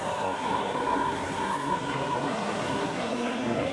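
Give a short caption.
Vintage Vespa scooter with sidecar, its two-stroke engine running loud as it pulls away past close by.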